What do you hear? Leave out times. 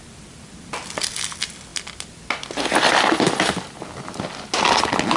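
Crinkling of a plastic food bag being handled.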